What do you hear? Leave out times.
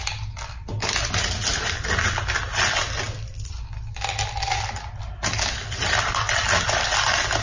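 Small mints clicking and rattling as they are handled and dropped from an Altoids tin into a plastic prescription pill bottle. The sound comes in short bouts with pauses.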